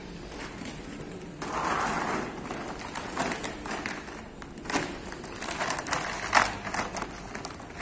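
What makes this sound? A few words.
sewing machine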